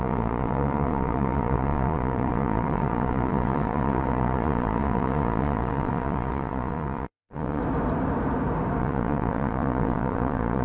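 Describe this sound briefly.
Steady, loud noise of a passenger jet heard from inside the cabin: engines and airflow.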